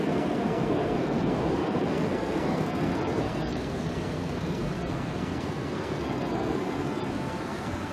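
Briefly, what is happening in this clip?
Fire truck's diesel engine, an FDNY aerial ladder truck, driving past over steady city traffic noise.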